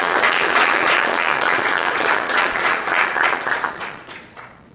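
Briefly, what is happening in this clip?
Audience applauding.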